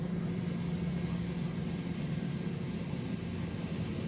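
Jet airliner's engines heard from inside the cabin during takeoff: a steady, loud rush of noise with a low hum beneath it.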